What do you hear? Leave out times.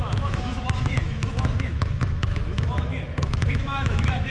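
A basketball dribbled hard and fast on a hardwood gym floor, a quick continuous run of bounces, with voices in the background.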